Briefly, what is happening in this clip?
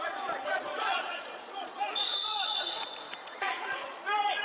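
Players and spectators shouting across a football pitch.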